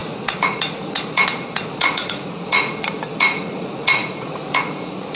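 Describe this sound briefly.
A hand hammer striking a hot steel bar on an anvil.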